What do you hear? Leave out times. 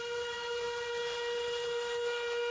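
Steam locomotive with quieter, even exhaust beats.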